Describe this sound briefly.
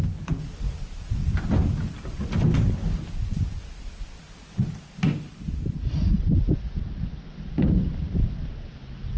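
A heavy maple log being rolled and pushed up a wooden plank ramp into a pickup truck bed.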